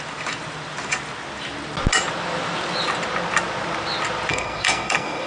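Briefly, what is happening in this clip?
Small metal parts clinking and clicking as a nut, washer and ring terminal are fitted onto the terminal stud of a welder's rectifier plate.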